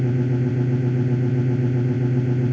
Quiet Car Motor
The sound of a newer car in idle